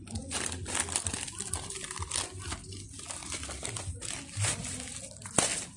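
Plastic courier mailer bag and bubble wrap crinkling and rustling in irregular crackles as a parcel is pulled out of the torn-open bag. A sharp crackle about five and a half seconds in is the loudest.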